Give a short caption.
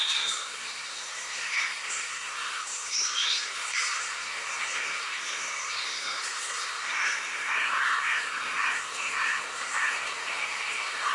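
Birds chirping and singing in many short, gliding calls over a faint steady hiss of outdoor background noise.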